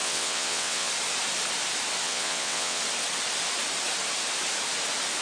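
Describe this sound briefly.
Waterfall plunging into a rock pool: a steady rush of falling water, more hiss than deep rumble, with no let-up.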